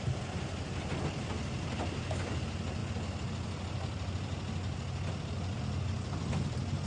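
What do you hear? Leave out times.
Medium-duty flatbed tow truck's engine running as the truck pulls away under load, with a steady low hum.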